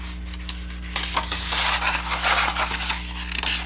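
Pages of a hardcover picture book being turned: a sharp paper flap at the start, then a few seconds of paper rustling and sliding under the hands, over a steady low hum.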